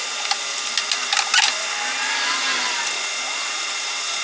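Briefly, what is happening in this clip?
Irregular light clicks and knocks of a plastic pipe frame and latex sheeting being handled on a wooden workbench, over a steady hiss.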